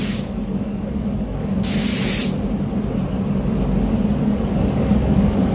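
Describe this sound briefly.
Gravity-feed compressed-air paint spray gun hissing in long spraying passes.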